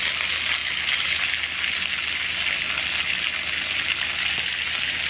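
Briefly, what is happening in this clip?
Masala-coated fish pieces frying in a large iron kadhai: a steady, loud sizzle with fine crackling.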